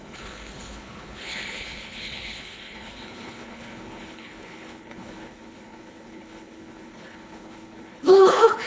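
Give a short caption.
A woman dozing in a quiet room, breathing softly with a couple of faint breaths.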